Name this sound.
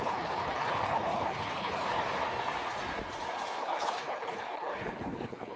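train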